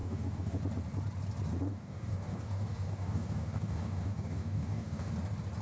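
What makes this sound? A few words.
car engine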